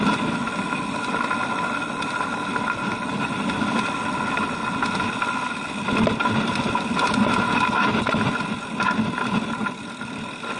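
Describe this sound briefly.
Mountain bike ridden over a rocky, loose-gravel singletrack: tyres crunching on stones and the bike rattling, over a steady hum.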